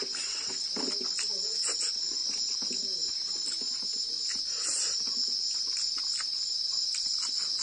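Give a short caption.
A steady, high chorus of night insects, with close mouth sounds of someone eating fish by hand over it: many short wet clicks and smacks from chewing and sucking on fingers and bones.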